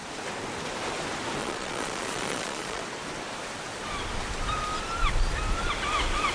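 Rushing wind-and-surf noise fading in, with wind buffeting the microphone from about three and a half seconds in. A few short, pitched warbling calls sound over it near the end.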